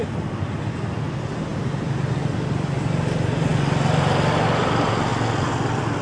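Steady outdoor rumble with a passing motor vehicle that grows louder to a peak about halfway through and then fades away.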